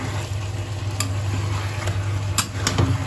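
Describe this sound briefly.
Chicken and onions sizzling in oil in a metal kadai while a flat metal spatula stirs and scrapes, clinking against the pan many times.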